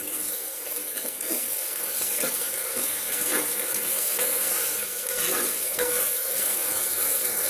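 Onions, green chillies and ginger-garlic paste sizzling in hot oil in a pressure cooker, stirred with a spoon that scrapes the pot in strokes about once a second.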